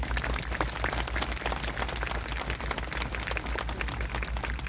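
Large crowd applauding, a dense steady patter of many hands clapping over a low steady rumble.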